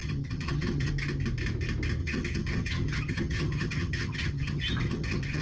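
Metal fork whisking beaten eggs in a ceramic bowl: a fast, steady run of light clicks and taps as the fork strikes the bowl.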